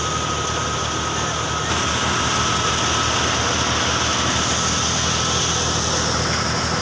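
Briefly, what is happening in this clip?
Tractor-driven wheat thresher running steadily: the tractor engine's drone under a loud, high hiss from the threshing drum, driven through the PTO shaft and belts.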